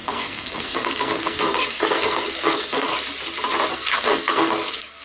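Sliced onions frying in hot oil in an aluminium kadai, sizzling, while a metal ladle stirs them and scrapes across the pan. The stirring stops near the end.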